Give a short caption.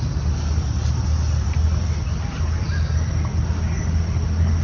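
Steady outdoor background with a low hum and a faint high-pitched drone, with a few faint ticks.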